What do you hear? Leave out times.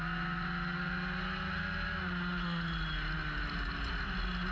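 Legends race car's Yamaha motorcycle engine heard from inside the car at racing speed.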